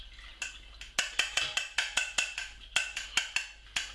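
Colander being tapped repeatedly against the rim of a metal saucepan to shake the stew liquor through: a quick run of sharp, ringing metallic taps, about five a second, starting about a second in.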